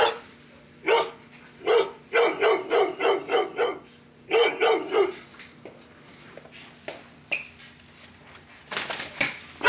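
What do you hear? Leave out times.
Pit bulls barking in rapid runs of short barks.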